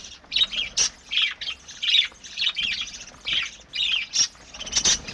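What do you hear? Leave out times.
A flock of budgerigars chattering, chirping and squawking with many quick overlapping calls.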